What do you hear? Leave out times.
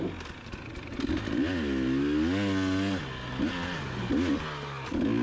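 Enduro dirt bike engine revving up and down again and again as the throttle is worked along a twisty trail, with short quick blips and brief drops off the throttle.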